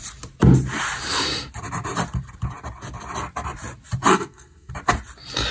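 Dixon Ticonderoga HB No. 2 graphite pencil writing on paper: a sharp tap about half a second in, then short scratching strokes with pauses between them.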